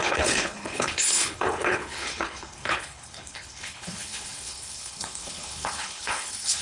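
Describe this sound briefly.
Sliced green olives sizzling and frying in a pan of oil and tomato paste, stirred and scraped with a wooden spoon.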